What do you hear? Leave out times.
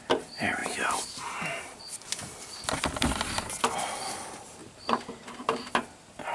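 Oil pump being pried and wiggled off the front of a Hemi V8's crankshaft, giving irregular light metal clicks, knocks and scrapes.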